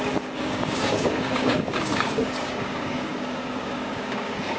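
Caterpillar excavator's diesel engine running with a steady hum, with a run of sharp knocks and clanks over the first two and a half seconds as its tie grapple works. The sound then settles to the engine alone.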